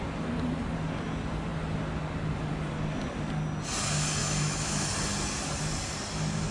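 Trenitalia ETR 324 Jazz electric multiple unit approaching, with a steady low electric hum; a loud hiss sets in suddenly about halfway through and holds.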